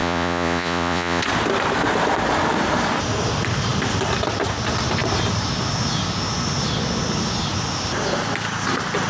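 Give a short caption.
Skateboard on concrete: wheels rolling, the tail snapping as the board is popped, and sharp clatters of the board hitting the ground when the rider bails, over several attempts at a trick. Traffic hum runs steadily behind.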